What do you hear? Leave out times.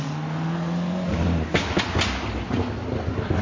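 Ford Sierra Cosworth Group A rally car's turbocharged four-cylinder engine revving hard, its pitch climbing and dropping again and again through gear changes, with tyre and loose-surface noise.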